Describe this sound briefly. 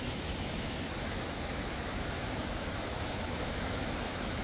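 Steady rush of water tumbling over rocks in the rapids of the stream below a waterfall.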